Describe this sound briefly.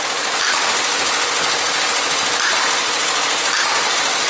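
Steady loud mechanical noise with about six short knocks spread through it, from the hinged wall panels of a portable interpreter booth being swung and handled.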